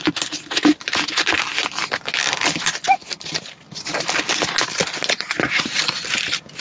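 Cardboard shipping box being opened by hand: flaps pulled back and cardboard and paper handled, making irregular rustling, scraping and crackling with many sharp clicks.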